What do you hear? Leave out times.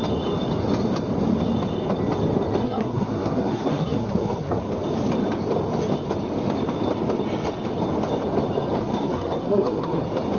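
Puffing Billy narrow-gauge steam train heard from inside an open-sided carriage: a steady rumble and clatter of the carriage wheels on the rails.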